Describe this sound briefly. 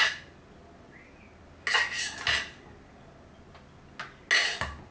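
A utensil scraping and knocking against a frying pan as buttered bread cubes are pushed out of it onto a baking tray.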